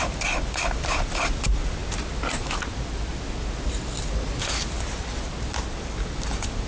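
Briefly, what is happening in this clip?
Scissors snipping thin washi tape, with a few sharp snips among faint rustling and scratching as the tape is peeled from its roll and pressed down onto a paper journal page.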